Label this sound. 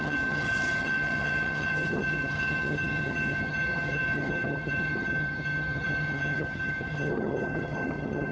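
train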